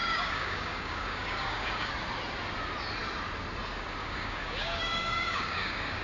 North New Elementary, New Taipei City - School broadcasting
School broadcasting, Zoom H4n+ Soundman OKM II